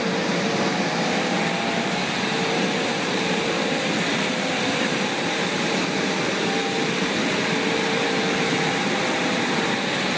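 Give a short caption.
Machinery of a breakfast-cereal extrusion line running steadily, a loud even mechanical noise with a faint wavering hum underneath.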